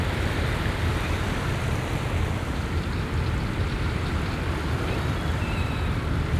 Scarborough, UK - Summer, South Bay, Scarborough, UK
Binaural field recording
7 July 2012